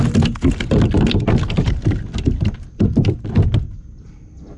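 Hands handling a freshly caught snapper and its two-hook lure on a plastic kayak: a quick run of knocks, taps and rattles that stops about a second before the end.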